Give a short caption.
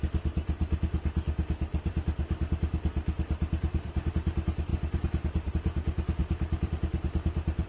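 An engine running at a steady idle: a rapid, even beat of firing pulses with a deep tone that does not change.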